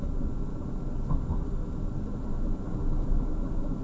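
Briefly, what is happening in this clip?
DB Class 628 diesel railcar running along the track, heard from the cab: a steady low rumble of engine and wheels.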